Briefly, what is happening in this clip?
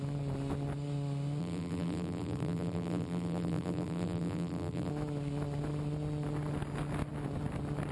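The motors and propellers of a DJI F450 quadcopter, heard from its onboard camera, drone in a steady hum whose pitch wavers slightly as the thrust changes.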